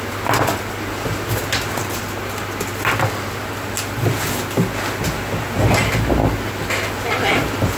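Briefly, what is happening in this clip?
A red lory moving about and playing on a wooden desktop: irregular light taps and clicks of its feet, beak and a small toy on the wood.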